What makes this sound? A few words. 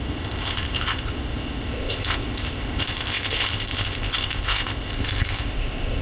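electric ratchet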